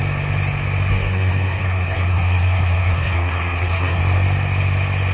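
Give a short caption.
Tractor engine running steadily under load as it pulls a 10-foot Sonalika rotavator tilling a field, a continuous low drone from the engine and working rotavator.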